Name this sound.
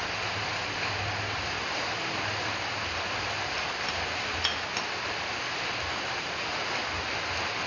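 background noise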